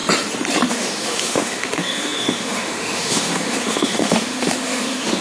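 A cardboard smartphone box handled in the hands, giving scattered light taps and rubbing clicks as it is turned over, with a small cluster of taps about three and a half seconds in.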